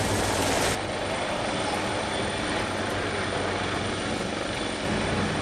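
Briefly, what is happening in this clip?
Bell AH-1 Cobra attack helicopters running and flying, the two-bladed main rotor beating rapidly over the steady sound of the turbine engine. The sound shifts abruptly a few times where the shots change.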